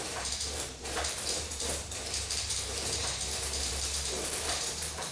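Beads pouring through a quincunx (Galton board): a dense, continuous rattling patter of many small beads clicking as they fall through the board and pile into the bins.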